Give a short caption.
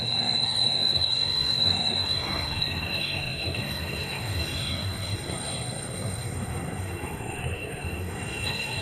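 Intermodal freight train rolling past with a steady rumble of wheels on rail, and its wheels squealing in a long high, steady tone.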